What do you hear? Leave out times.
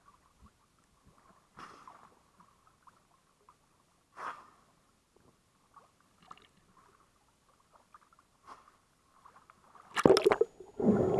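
Sea sound picked up through a waterproof action camera's housing as it goes underwater.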